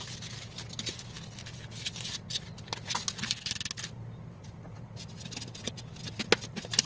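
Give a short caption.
Dried bottle gourd shaken upside down, its loose seeds and dried pulp rattling inside the hard shell and dropping into a stainless steel bowl in scattered clicks.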